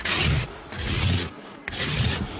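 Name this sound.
ice scraper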